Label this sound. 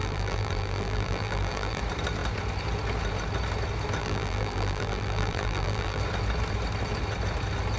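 lathe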